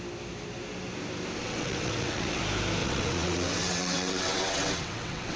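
Small motorcycle passing close by: its engine rises and grows louder, is loudest about three and a half to four and a half seconds in, then falls away suddenly. A steady engine hum runs underneath.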